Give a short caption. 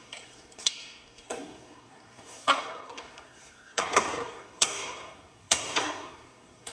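About eight sharp clinks and knocks of kitchen utensils and dishes, spaced irregularly, some with a short ring after them.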